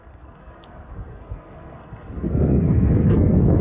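Wind buffeting the microphone: a quiet stretch, then from about halfway through a loud, gusty low rumble.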